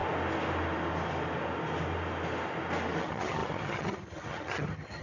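Steady hiss of room noise with a low hum, then two sharp knocks a little under a second apart near the end as a large cardboard box is set down on a table.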